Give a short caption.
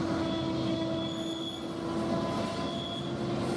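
Freight train rolling past, its car wheels squealing: several high, steady squeal tones that come and go and shift pitch over the steady rumble of the train.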